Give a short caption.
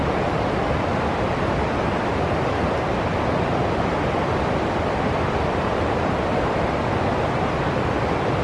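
Shallow rocky stream rushing over a small cascade into white water: a steady, even rush of water.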